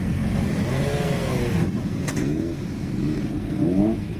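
Motorcycle engines idling together in a steady low rumble, with about three quick throttle blips whose pitch rises and falls.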